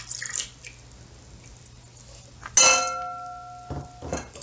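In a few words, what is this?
pouring liquid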